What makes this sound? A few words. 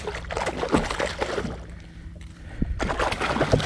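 water splashing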